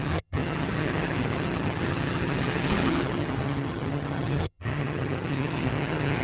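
Roadside traffic noise: buses, cars and motor scooters passing, with steady engine hum and tyre noise. The sound drops out completely for an instant twice, about half a second in and about four and a half seconds in.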